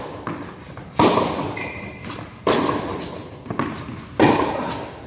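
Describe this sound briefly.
Tennis ball being struck by rackets and bouncing on a hard indoor court.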